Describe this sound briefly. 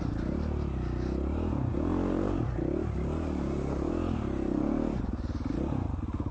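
Dirt bike engine running under load, its revs rising and falling as the throttle is worked.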